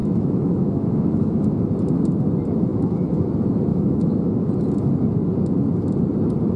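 Steady cabin rumble of an Airbus A320neo in flight, heard from a window seat over the wing: airflow and the Pratt & Whitney PW1127G geared turbofan engines during the descent to land.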